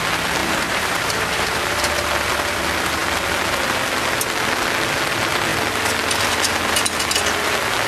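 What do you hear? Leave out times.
Steady rain, an even unbroken hiss.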